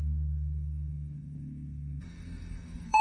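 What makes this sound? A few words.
laptop beeper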